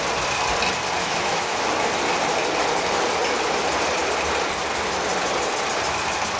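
Vintage tinplate 0 gauge toy trains running on tinplate track: the steady running noise of their wheels on the rails.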